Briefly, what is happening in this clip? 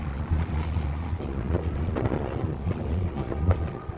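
City bus driving at speed, heard from inside the passenger cabin: a steady low engine and road rumble with wind rushing in through an open window, and scattered knocks and rattles from the body.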